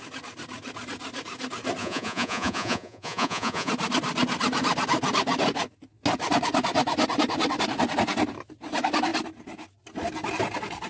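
Hacksaw cutting through a large white PVC drain pipe by hand: quick back-and-forth sawing strokes, broken by a few short pauses, the longest about halfway through.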